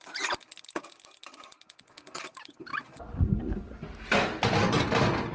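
Cake batter scraped out of a ceramic mixing bowl into a metal baking pan, a rapid run of scraping strokes; then, about three seconds in, a few knocks and clatters as a metal cupcake pan is set into the oven.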